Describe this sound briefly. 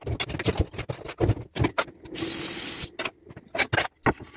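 Kitchen cleanup noise: dishes and a glass baking dish being handled, wiped and scrubbed at the counter and sink, with many knocks and clinks. The sound comes in short stretches broken by several abrupt silences.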